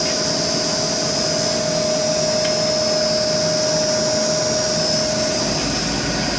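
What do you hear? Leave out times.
Bridgeport-Romi EZ Path CNC lathe running with its spindle and chuck turning: a steady machine whir with a high hiss.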